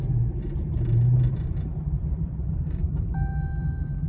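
Rebuilt police car's engine running with road rumble on a slow test drive, the engine note swelling twice in the first second and a half, with a few light clicks and rattles.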